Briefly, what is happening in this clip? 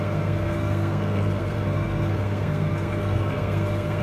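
Steady hum and thin high whine of an induction cooktop running under a pan, over a soft sizzle of sweet potato chunks frying in oil.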